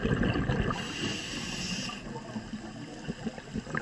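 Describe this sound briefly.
Scuba regulator breathing heard underwater.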